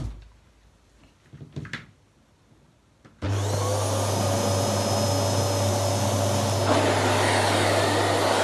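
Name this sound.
vacuum cleaner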